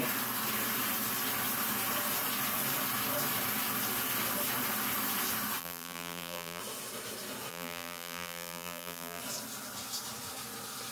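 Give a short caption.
Water running steadily from a tap into a sink.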